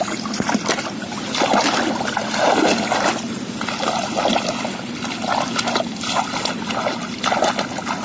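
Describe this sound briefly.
Shallow water sloshing and splashing irregularly as feet wade through it and hands reach into it.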